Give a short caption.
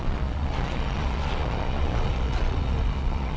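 Long container freight train rolling past on the adjacent track: a steady, continuous rumble of wagons running on the rails.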